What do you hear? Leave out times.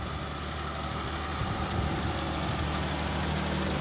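John Deere 6170R tractor's six-cylinder diesel engine running steadily at low revs, about 1500 rpm, while pulling a five-furrow plough through the soil and coming close.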